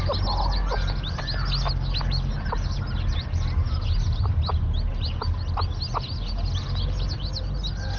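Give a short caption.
Newly hatched Fayoumi chicks peeping rapidly and continuously, with short low clucks from the brooding hen now and then.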